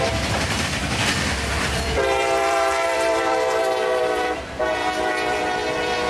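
A CSX freight train's locomotive horn blowing long blasts, broken briefly about four and a half seconds in, over the low rumble of the locomotive and freight cars rolling past on the rails.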